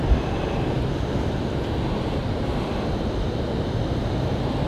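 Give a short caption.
Steady low rumble of distant city traffic.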